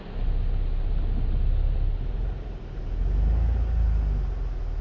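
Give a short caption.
A vehicle driving along a gravel dirt road.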